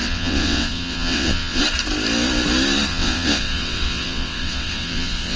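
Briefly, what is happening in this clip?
Dirt bike engine running under constantly changing throttle, its pitch rising and falling again and again, with occasional clattering knocks.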